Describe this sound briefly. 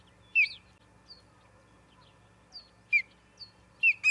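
Ospreys calling.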